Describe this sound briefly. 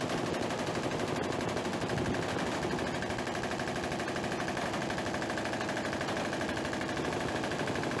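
Many machine guns firing full-auto at once along a firing line, a loud continuous din of overlapping fire.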